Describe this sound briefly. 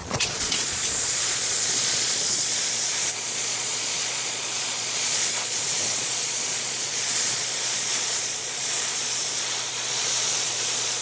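Plasma cutter arc hissing steadily as it gouges the worn pintle hitch off the trailer tongue, with a steady low hum underneath.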